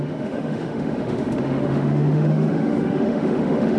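Jeep Wrangler TJ Rubicon's 4.0-litre straight-six engine and road noise heard from inside the cabin while driving slowly: a steady low hum over rumble. It grows a little louder after about a second.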